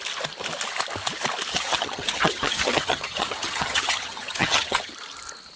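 Shallow water splashing and sloshing as it is waded through, in irregular splashes that die down near the end.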